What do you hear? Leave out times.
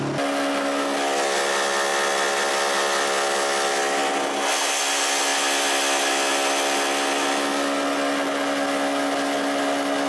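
Tohatsu 5 hp four-stroke outboard motor running steadily at cruising throttle, pushing a small aluminum boat.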